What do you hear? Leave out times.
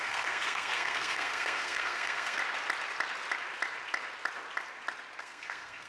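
Audience applauding.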